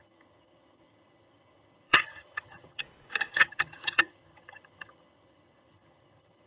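A single air rifle shot cracks about one and a half seconds in, with a short ringing tail. About a second later comes a quick flurry of sharp clatters as the feral pigeons flap up off the metal roof.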